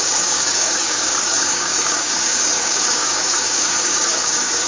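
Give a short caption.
Gorenje front-loading washing machine on a 95 °C wash with an extra-high water level: water sloshing in the drum as it turns the laundry.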